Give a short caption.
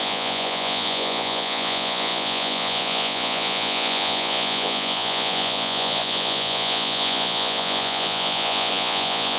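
Steady, even drone of propeller aircraft engines, a hissing noise with a low hum under it that does not rise or fall.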